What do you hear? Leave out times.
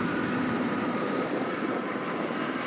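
Yanmar YH850 rice combine harvester running at work, its diesel engine and cutting and threshing machinery making a steady, dense mechanical noise as it cuts ripe rice.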